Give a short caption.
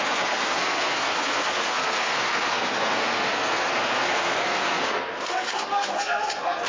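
Celebratory gunfire: a heavy, continuous barrage of rapid shots merging into one dense roar.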